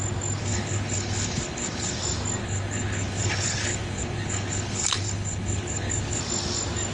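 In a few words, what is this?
insects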